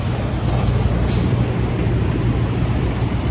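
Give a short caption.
Steady wind rumble on the microphone of a moving bicycle.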